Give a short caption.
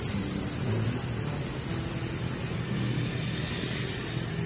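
Motorcycle engines running as a group of motorcycles rides along a road, with a steady rush of wind noise over the microphone.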